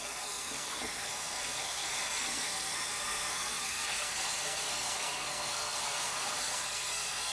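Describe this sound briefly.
High-pressure drain jetter: its engine runs steadily.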